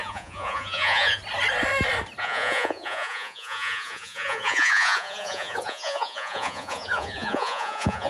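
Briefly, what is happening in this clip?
A flock of chickens clucking continuously as they forage, many birds calling over one another.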